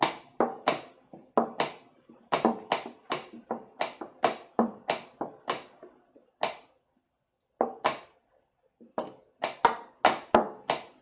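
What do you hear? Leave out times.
Quick knocks of plastic chess pieces being set down on a roll-up board and hands hitting a Tempest phone chess clock, the rapid back-and-forth of a bullet chess game.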